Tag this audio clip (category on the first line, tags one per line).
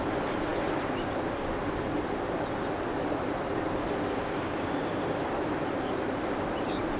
Soundscapes > Nature
ocean
bay
beach
sea